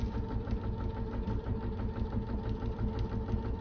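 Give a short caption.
Domestic sewing machine stitching a dart seam at a steady, rapid pace.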